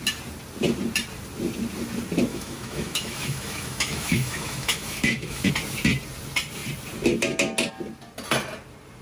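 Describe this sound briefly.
A metal wok ladle scrapes and knocks against a carbon-steel wok as fried chicken pieces are stirred and tossed, with the food sizzling underneath.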